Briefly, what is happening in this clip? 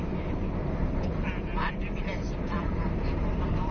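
Steady engine drone and road rumble heard from inside a vehicle's cabin while driving at highway speed.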